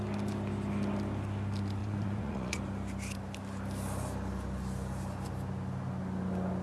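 A steady low mechanical hum, like a motor or machine running in the background. A couple of light clicks about two and a half seconds in come from the black end cap being fitted onto the tips of metal crucible tongs.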